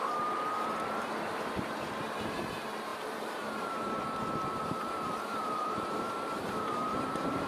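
Electric fat-tyre bike's hub motor whining at a high, slightly wavering pitch that cuts in and out as the bike rides, over a steady rush of wind and tyres rolling on sand.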